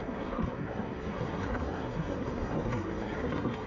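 Steady rumble of wind and choppy water around a small open boat, with a few dull knocks.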